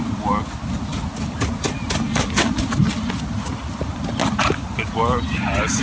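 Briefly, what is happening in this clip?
Outdoor field ambience with a steady low rumble, indistinct voices, and a few sharp smacks.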